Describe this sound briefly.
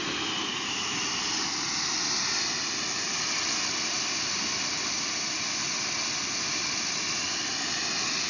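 Homemade turbocharger-based jet engine running steadily, a loud whine whose pitch drifts up and down.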